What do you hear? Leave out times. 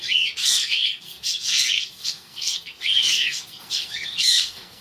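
Many caged pet birds chirping and squawking without a break, their short calls rising and falling and overlapping one another.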